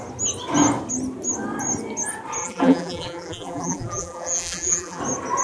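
Canary nestlings begging for food: faint, high, rapid cheeps repeated about three times a second.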